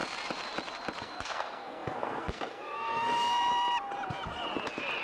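New Year's Eve fireworks going off all around: a dense scatter of bangs and crackles, with a whistling rocket's steady whistle about halfway in as the loudest sound, and another whistle falling in pitch near the end.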